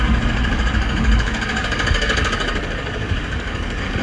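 Motorcycle engine running steadily with a fast, even pulse, heard from on the bike, over a steady rush of road noise.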